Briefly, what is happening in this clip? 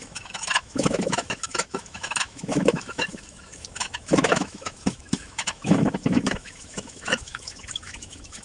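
Dishes being washed by hand at a stainless steel sink: plates and square dishes knocking and clattering against each other and the sink, with tap water running.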